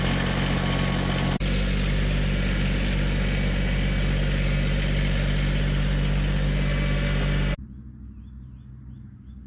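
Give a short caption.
Compact farm tractor engine running steadily.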